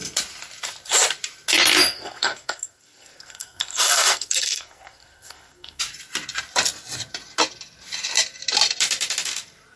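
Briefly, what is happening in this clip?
Screws and plastic-and-metal casing parts clinking and clacking as the gas heater's control-board housing is closed and screwed shut: irregular sharp knocks and clinks.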